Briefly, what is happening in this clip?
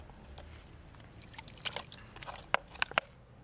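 Pearls clicking against one another and against the mother-of-pearl shell of a large freshwater pearl mussel as they are picked out of its flesh and set down. The clicks come one at a time at irregular moments, mixed with a few short scrapes.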